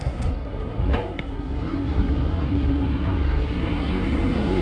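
Small generator running steadily, its hum growing louder from about two seconds in as the microphone comes outside near it; a few light clicks and a knock about a second in, from the cab door and step.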